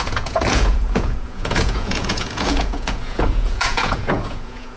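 Bench seat being lifted and tipped upright inside a 1977 Chevy C10 pickup cab: an irregular run of knocks, clunks and scrapes, the loudest near the start and about three and a half seconds in.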